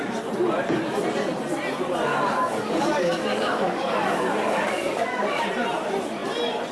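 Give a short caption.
Steady chatter of many voices talking at once from spectators, with no single voice or words standing out.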